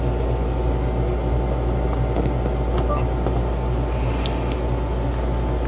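Steady mains hum and hiss from a TDA2030 amplifier board played through a Realistic two-way speaker, its input cable plugged in with no signal playing yet. A few faint ticks can be heard.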